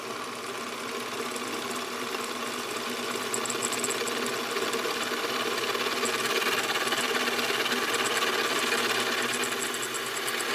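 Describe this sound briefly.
Drilling machine running with a twist drill cutting into a steel hexagon bar, a steady mechanical whir with the cutting noise of the bit.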